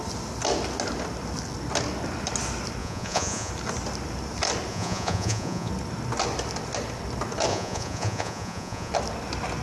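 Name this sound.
plastic tray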